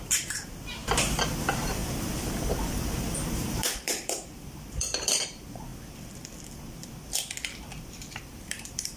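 Kitchen handling sounds while eggs are cracked over a plastic mixing bowl: a couple of seconds of soft rustling, then a cluster of sharp clicks and taps, and a few lighter taps near the end as an egg is broken open.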